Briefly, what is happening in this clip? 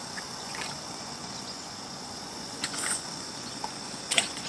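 Crickets chirring steadily.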